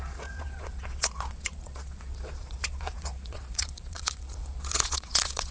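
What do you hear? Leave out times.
Close-up crunching and chewing of food.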